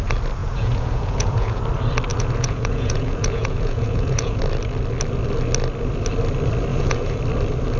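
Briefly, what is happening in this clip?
A bicycle riding on asphalt, picked up by a camera rigidly mounted on the seat. It gives a steady low rumble of road vibration and wind, with frequent small clicks and rattles.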